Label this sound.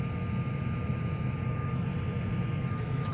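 bench fan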